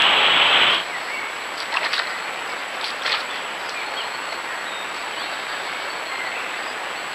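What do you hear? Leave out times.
Forest ambience from a trail camera.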